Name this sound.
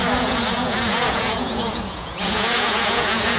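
drone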